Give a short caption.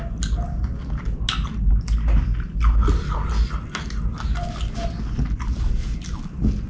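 Chewing of chicken kottu and devilled chicken, close to the microphone.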